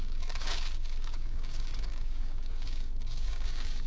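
Steady low rumble inside a car cabin, with soft close rustling and crinkling, likely a paper food wrapper handled while eating.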